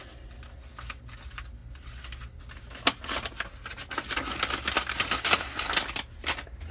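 Paper and card rustling and crinkling in the hands as a paper wrapping is unfolded and an envelope handled, with many small ticks and crackles. It is busiest in the second half, with one sharper click a little past the middle.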